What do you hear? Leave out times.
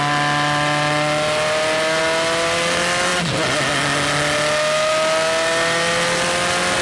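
Lancia LC1 race car's turbocharged four-cylinder engine of just under 1.5 litres, pulling hard under acceleration, its pitch rising steadily.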